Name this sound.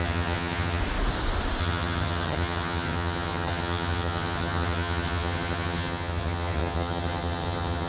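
stream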